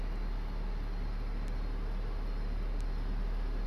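Deep, steady rumble of a vehicle on the move, heard from inside the cab; it cuts off suddenly at the end.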